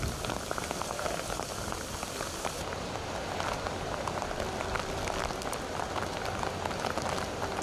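Heavy rain falling, with many sharp raindrop ticks close by over a low steady rumble. The hiss thins about three seconds in.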